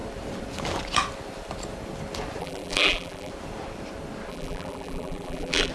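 Hand pruners snipping through a woody foliage stem: three sharp snips, a light one about half a second in, the loudest about two and a half seconds in, and another near the end.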